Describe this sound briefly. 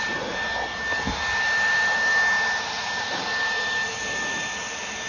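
Small electric blower switched on, running steadily with a high motor whine and rushing air as its nozzle blows dust out of the empty engine air filter box.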